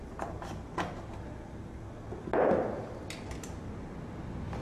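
A tyre lever working a mountain-bike tyre's bead onto a tubeless rim: small clicks and scrapes, and one loud sharp snap about two and a half seconds in.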